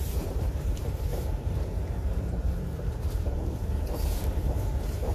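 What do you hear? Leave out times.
Truck engine running steadily under load while climbing a slope, with tyre and road noise, heard from inside the cab.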